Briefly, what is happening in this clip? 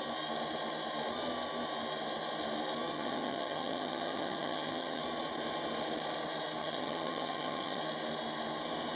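Camera drone's propellers and motors running steadily in flight: a constant buzzing whine with a high steady tone, its pitch wavering slightly as the motor speeds change.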